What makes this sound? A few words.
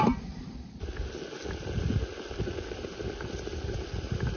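boiling pot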